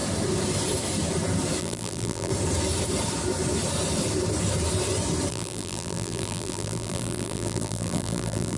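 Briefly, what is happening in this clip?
Air-fed gravity-feed paint spray gun hissing as it sprays paint onto a car's door panel, the hiss swelling and easing in repeated short passes.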